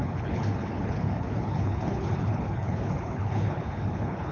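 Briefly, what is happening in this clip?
Self-propelled robot pallet stretch wrapper running as it drives around a pallet load: a steady low rumble from its drive and wheels.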